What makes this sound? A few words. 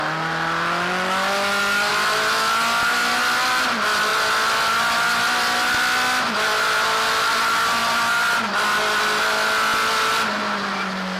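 race car engine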